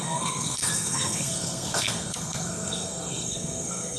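Steady high-pitched chirring of insects, with a sharp click about a second in and three more in quick succession around two seconds in.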